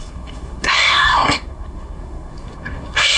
Sound effects > Animals
ANMLCat 32bF Cat on a Tin Roof walk and Meow
Cat walking on to of a tin shed with meow. Recorded with a Zoom H6.